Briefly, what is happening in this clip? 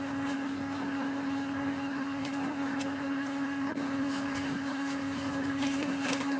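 A steady hum from a running kitchen appliance motor.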